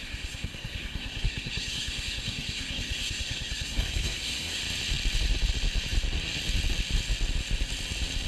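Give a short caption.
New Holland tractor running with a Shelbourne flail hedge cutter on its reach arm, the spinning flail head hissing as it mows the grass of a ditch bank over a steady engine hum.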